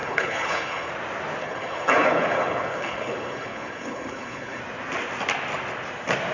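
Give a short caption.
Skateboard wheels rolling on a smooth concrete floor, with several sharp board thumps and landings.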